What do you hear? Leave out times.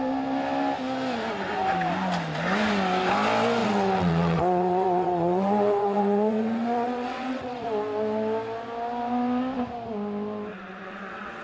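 Rally car engines run hard on a special stage, their note climbing and dropping again and again through acceleration, gear changes and lifts for corners.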